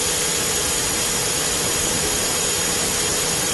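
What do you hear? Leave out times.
T-Rex 600 RC helicopter in flight, recorded from a camera mounted on the helicopter: a loud, steady drone of the running drivetrain and spinning rotor, with a constant high whine and a lower hum.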